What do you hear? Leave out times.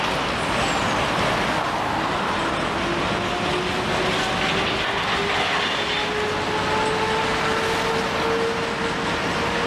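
A machine whine over a steady, loud rumble of engines.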